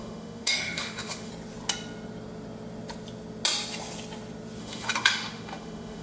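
Dishes and utensils clinking and knocking against a glass blender jar a handful of times as cooked tomatoes are added to it. One clink rings briefly. A steady faint hum runs underneath.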